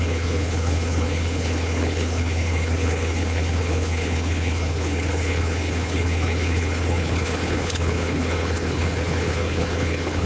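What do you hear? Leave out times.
Light aircraft's piston engine and propeller droning steadily, heard inside the cockpit.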